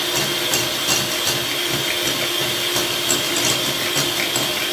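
Electric hand mixer running steadily, its beaters whisking egg yolks and sugar in a ceramic bowl, with scattered light clicks throughout.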